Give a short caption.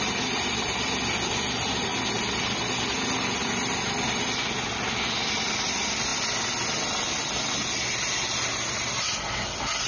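Lapidary rock saw cutting through an agatized coral geode.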